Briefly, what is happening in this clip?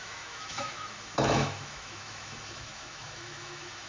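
Sliced onions frying in hot oil with cumin seeds, sizzling steadily as they start to brown.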